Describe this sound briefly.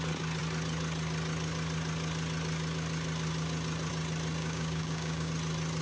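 Mahindra Jeep diesel engine idling steadily at constant speed.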